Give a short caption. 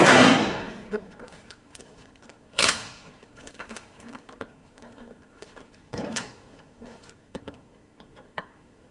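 Clear plastic case of a crank-powered radio being pried apart with a screwdriver.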